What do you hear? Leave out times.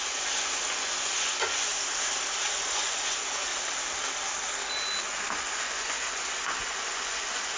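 Chicken pieces frying in olive oil in a pan, a steady sizzle, with the sharp knock of a knife on a wooden cutting board as garlic cloves are sliced.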